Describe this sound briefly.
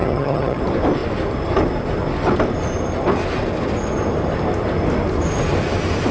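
Heritage railway train rolling along the line: a steady running rumble from the wheels on the rails, with scattered clicks from the rail joints and a few brief high wheel squeals.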